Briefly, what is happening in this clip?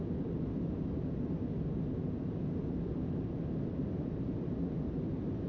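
Jet airliner cabin noise in flight: a steady low drone of the engines and rushing airflow that does not change.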